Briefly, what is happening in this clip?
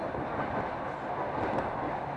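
Electric suburban train (elektrichka) in motion, heard from inside the passenger car: a steady running rumble of wheels on rails.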